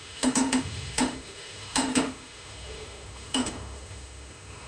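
A wire spider skimmer clinking against a stainless steel pan several times while pakoras are turned in hot oil, over a faint sizzle of deep frying.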